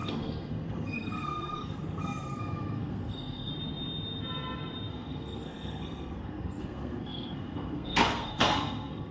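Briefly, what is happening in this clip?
Gym noise.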